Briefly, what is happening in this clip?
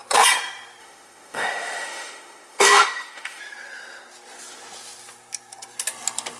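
Metal parts and tools being handled.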